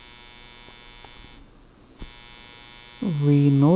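Steady electrical mains hum and hiss in the recording. Near the end a man's voice holds a drawn-out sound.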